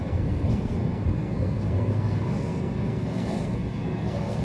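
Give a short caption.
A steady low rumble throughout.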